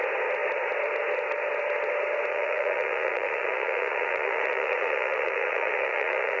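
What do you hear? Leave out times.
Icom HF transceiver in CW receive mode on the 30-metre amateur band, giving a steady shortwave receiver hiss.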